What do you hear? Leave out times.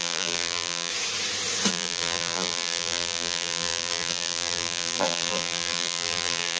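Diced pumpkin, onion and potato sizzling as they sauté in a pot and are stirred with a wooden spoon, with a steady frying hiss. A few sharp knocks of the spoon against the pot come through now and then.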